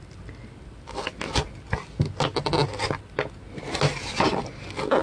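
Dried spine glue of a paperback book being peeled off the signatures, crackling and clicking as it lifts. The irregular sharp clicks start about a second in, after a near-quiet stretch.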